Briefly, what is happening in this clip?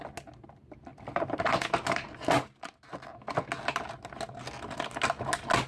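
Clear plastic bag crinkling and crackling in the hands as an action figure is worked out of it.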